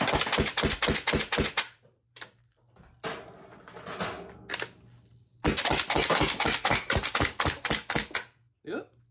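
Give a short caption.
Home-built compressed-air (HPA, 100 psi) Nerf blaster firing full auto.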